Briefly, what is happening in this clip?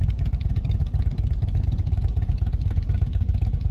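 Indian V-twin motorcycle engine idling steadily, a deep, even exhaust beat.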